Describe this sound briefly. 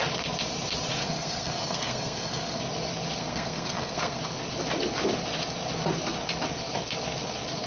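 Stuart Progress single-cylinder model steam engine running fast on live steam with its valve wide open.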